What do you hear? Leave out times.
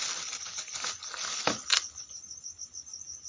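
Crickets chirping steadily, a high, fast-pulsing trill.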